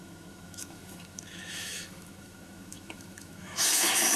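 A person eating ramen hotpot: quiet chewing, then near the end a loud, noisy slurp lasting under a second.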